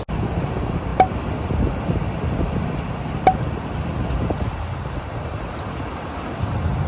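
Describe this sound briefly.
Wind buffeting the microphone as a steady low rumble, broken by three short sharp clicks.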